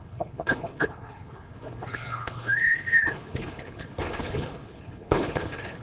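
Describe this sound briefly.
Aseel chickens in a pen.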